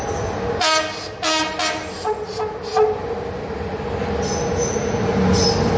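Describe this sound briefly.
Romanian class 40 (EA) electric locomotive pulling out with its coaches, with a steady hum throughout.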